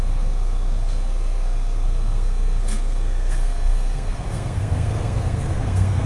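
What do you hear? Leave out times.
Mercedes-Benz Citaro Facelift city bus heard from inside the cabin: its diesel engine idles at a standstill.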